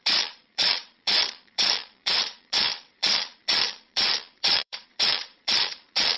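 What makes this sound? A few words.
airsoft gun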